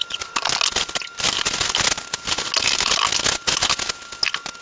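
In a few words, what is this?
plastic wrap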